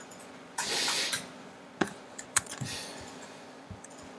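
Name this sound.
computer keyboard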